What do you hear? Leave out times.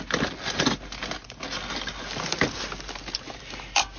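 Handling noises from work on a gas furnace's blower housing: rustling and light scraping.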